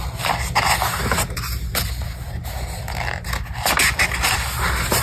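Pages of a paperback coloring book being turned and smoothed down by hand: soft paper rustling and sliding, with a sharper flick of a page about three and a half seconds in.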